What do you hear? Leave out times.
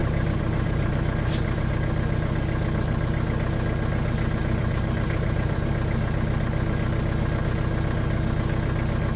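Engine of a Lesnik-Master tracked all-terrain vehicle running steadily at idle, its pitch unchanging, with a few brief clicks or knocks over it.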